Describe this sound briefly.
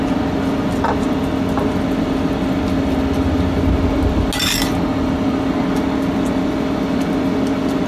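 A metal spoon clinking and scraping against ceramic bowls, about a dozen sharp clinks at irregular intervals. Under them runs a steady low hum from the induction cooktop.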